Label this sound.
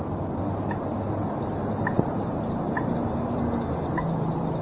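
moorhen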